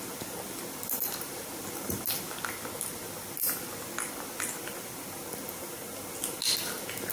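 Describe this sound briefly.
Metal lever nail clipper cutting a baby monkey's fingernails.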